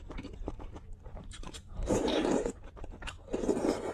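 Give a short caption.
Close-miked eating sounds: chewing and biting soft food from a spicy stew.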